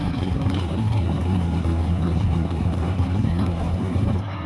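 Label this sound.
race car engine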